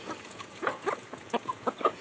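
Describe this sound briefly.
Hens clucking and pecking dried corn kernels from an open hand: quick sharp clicks of beaks on the kernels among short clucks.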